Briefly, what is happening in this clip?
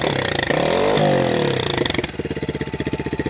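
Gladiator 200cc GP-2 motorcycle engine heard at its under-seat exhaust: idling.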